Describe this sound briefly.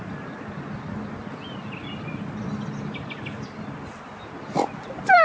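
Steady outdoor background with faint, scattered bird chirps.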